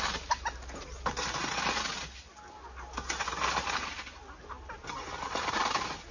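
Flat shovel scraping across dry dirt and leaf litter in repeated strokes, about one every two seconds, with chickens clucking in the background.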